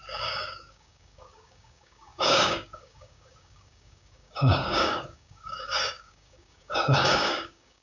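A man's faint breathy gasps and sighs, five or six of them a second or two apart: the hitching breaths of a sneeze building up.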